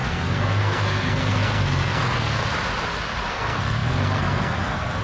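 Toyota Tacoma pickup's engine running at low speed as the truck manoeuvres slowly over a dirt track, its low hum swelling and easing a few times, with a hiss of tyres and air over it.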